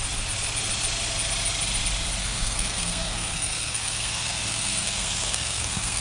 Recorded on foot with a Marantz PMD661 and a pair of DPA4060s mounted to a home made stereo bar/pistol grip
TX, USA